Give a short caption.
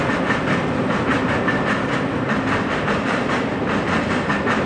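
A freight train of hooded steel-coil wagons hauled by a Renfe class 253 electric locomotive. It approaches with a steady whine that grows slowly louder.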